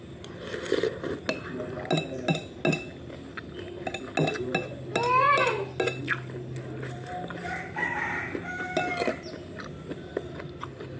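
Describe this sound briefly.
A metal spoon clinks and scrapes against a ceramic bowl while someone eats soup.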